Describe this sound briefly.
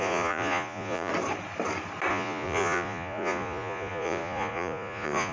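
Steel spoon stirring thick frying masala in a non-stick kadhai, with irregular scrapes and knocks of the spoon against the pan over a low steady hiss.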